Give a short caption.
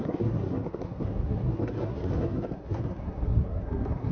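Strong, gusty wind buffeting the microphone: a loud, low rush that swells and drops with the gusts.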